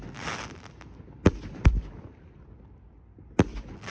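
A 19-shot spider brocade firework cake firing: four sharp bangs spaced a second or two apart, two of them close together, each of two followed by a rushing hiss.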